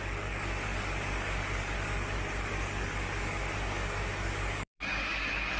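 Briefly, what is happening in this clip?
Engine of a flood-water pump running steadily under load, pumping floodwater out through its hoses. The even running sound breaks off briefly at several points and picks up again.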